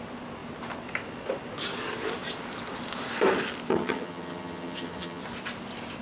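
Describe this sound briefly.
Food-prep handling around a large stainless steel mixing bowl: scattered clicks and knocks as chopped vegetables, mayonnaise and seeds are tipped in.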